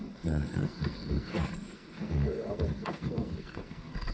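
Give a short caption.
A wooden boat paddle pushing and sloshing through a floating salvinia mat to clear open water.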